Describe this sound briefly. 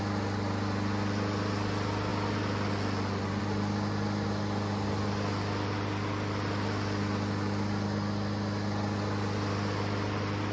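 Honda GCV160 single-cylinder mower engine running steadily at speed, loud and even.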